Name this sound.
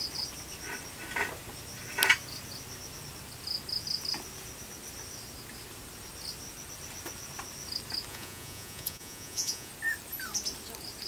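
insect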